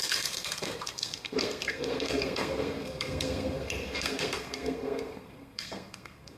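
Thick custard batter pouring from a glass bowl through a plastic mesh sieve into an aluminium pudding mould. It crackles and splashes at first, then runs as a steadier gurgling pour, with light clicks of the bowl and sieve rims near the end.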